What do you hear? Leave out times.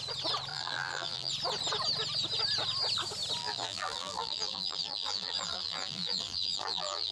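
A flock of chickens clucking as they feed, over a continuous high-pitched chorus of rapid chirping, with many short ticks and taps scattered throughout.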